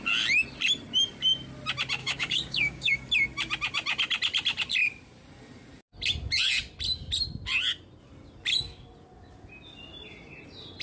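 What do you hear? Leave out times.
Javan myna singing: rapid runs of short repeated notes mixed with harsh squawks, broken by brief pauses.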